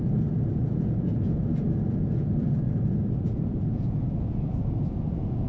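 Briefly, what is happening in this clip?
Steady low drone of a Boeing 777-300ER cabin in cruise, the engines and the airflow along the fuselage heard from a passenger seat.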